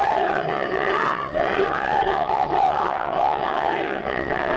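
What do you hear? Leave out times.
Large crowd of protesters shouting, many voices at once in a continuous loud din.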